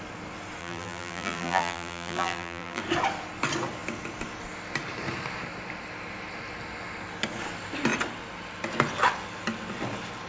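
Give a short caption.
A spatula stirring chunks of chicken and potato in a nonstick frying pan: irregular scrapes and knocks against the pan, several clusters spread through, over a steady low hiss.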